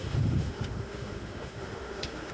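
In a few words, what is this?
motorcycle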